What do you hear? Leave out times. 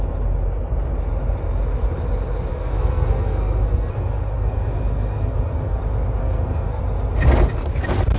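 Semi-truck's diesel engine and road noise running steadily as it drives slowly through city streets.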